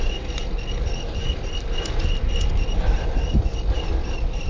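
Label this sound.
bicycle chain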